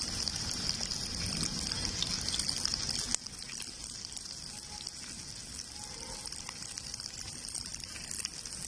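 Chopped onions sizzling in hot oil on an iron tawa over a wood fire, a steady frying hiss with fine crackling. The level drops abruptly to a softer sizzle about three and a half seconds in.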